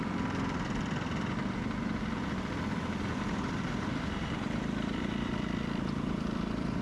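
Vespa scooter engine running steadily under way.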